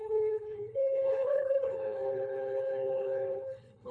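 Young women's voices holding long, drawn-out notes together in two-part harmony, in a small room. Partway through, one voice slides up and back down.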